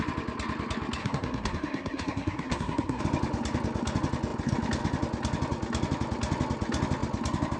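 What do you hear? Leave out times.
Petrol engine of a WEMA WM900 motor hoe running steadily.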